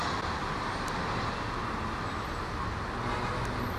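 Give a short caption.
Nepal Airlines Airbus A320's jet engines on landing.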